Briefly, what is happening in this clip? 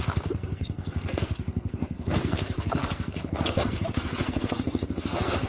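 Muddy shallow water splashing and sloshing in repeated bursts as hands grope through it and a large catfish thrashes, over a small engine running steadily in the background.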